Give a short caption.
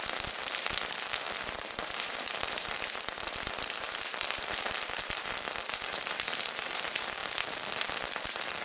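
Six Pyrotrade 'Crackling Action' crackling fountains burning together: a dense, continuous crackle of countless tiny pops over a hiss.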